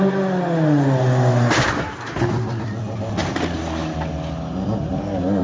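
Rally car's engine revving as it approaches and then dropping in pitch. Less than two seconds in, a loud sharp crash of impact, followed by a few scattered knocks, consistent with a collision that leaves debris on the road. An engine runs on steadily afterwards.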